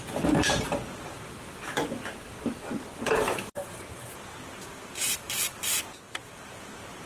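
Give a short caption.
Irregular clanks, knocks and rattles of the old sheet-metal housing and parts of a rusty soymilk maker as they are handled, lifted out and set down.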